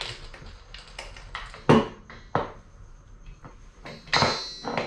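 Hand grease gun being worked on the grease fittings of a tubular A-arm: sharp metallic clicks and clanks, the two loudest about one and a half seconds in and shortly after, then a short high-pitched ring near the end.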